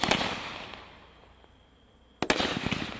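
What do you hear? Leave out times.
Brothers Fireworks 'Hustle Bustle' 24-shot 500 g cake firing in sequence.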